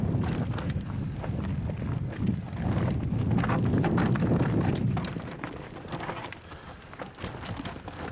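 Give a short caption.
Wind rumbling on a helmet-mounted camera while a mountain bike descends loose rocky trail, with the tyres crunching over stones and the bike rattling in many sharp knocks.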